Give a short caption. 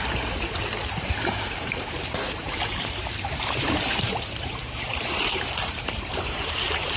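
Small waves lapping and splashing faintly against boulders at a lake's edge, a continuous, gently swelling and ebbing wash of water.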